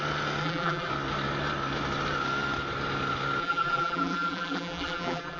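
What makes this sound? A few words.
motorcycle engine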